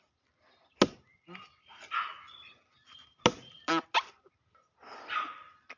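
A small hatchet chopping into a rotten, fibrous coconut palm trunk: two sharp blows about two and a half seconds apart, with rougher scraping noise of the soft wood and fibres between and after them.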